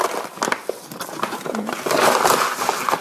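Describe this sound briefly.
Paper rice bag crinkling and rustling as a hand digs inside it to scoop out rice.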